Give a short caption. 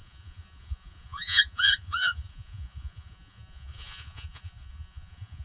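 Baby macaque giving three short, high-pitched squeaking calls in quick succession.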